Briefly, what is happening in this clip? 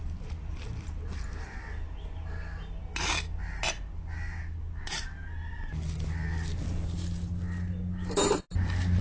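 A stone roller rolling over a flat stone grinding slab (pata-varvanta), crushing hot cooked chana dal and jaggery into puran. A few short sharp knocks stand out. Crows caw in the background.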